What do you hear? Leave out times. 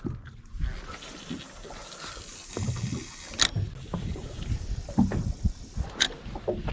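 Small waves lapping and slapping against the hull of a drifting boat, with light wind on the microphone.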